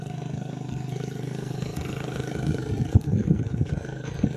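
A motor vehicle engine running steadily at idle, a low even hum.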